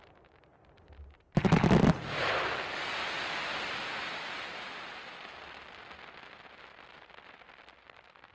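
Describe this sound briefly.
Consumer fireworks finale.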